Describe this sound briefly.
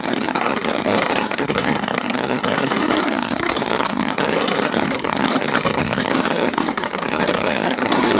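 Daytime fireworks barrage.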